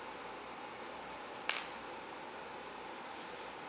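A plastic sculpting tool set down on the wooden tabletop with a single sharp click a little under halfway through, over a steady faint room hum.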